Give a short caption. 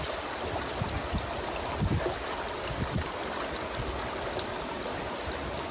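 Shallow creek running over a rocky riffle: a steady rushing babble of water. Occasional low thumps sit on top of it.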